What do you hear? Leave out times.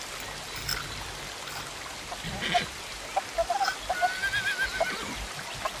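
Scattered light clinks and scrapes of a metal fork and spoon on a ceramic plate, with soft rustling, as a potato stick is rolled and covered in dry breadcrumbs.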